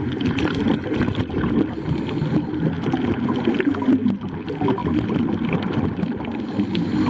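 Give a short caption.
Muffled underwater noise picked up through a camera's waterproof housing: a steady low rush of water with crackling air bubbles.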